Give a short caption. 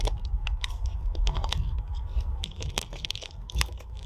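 Crinkling of Knorr pasta-side pouches and plastic forks scraping inside them as noodles are dug out, a run of scattered sharp crackles over a steady low rumble.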